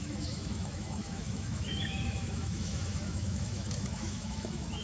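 Outdoor ambience: insects chirring in a steady, even high pulse over a low steady rumble, with a few short high squeaks about half a second in, about two seconds in and near the end.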